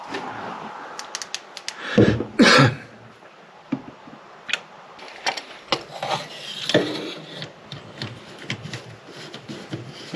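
Scattered light clicks and knocks of plastic parts being handled at a brake master cylinder reservoir as its cap with the low-level indicator is fitted. Two louder knocks come close together about two seconds in.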